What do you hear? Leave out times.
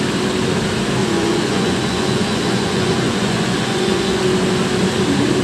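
Onions, tomatoes and green chillies frying in oil in an aluminium kadai: a steady, even sizzle.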